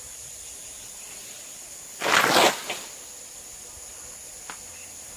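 A weighted cast net landing on a plastic ground sheet: one short rustling crash of lead sinkers and mesh hitting the sheet, about half a second long, a little under two and a half seconds in, followed by a few faint clicks.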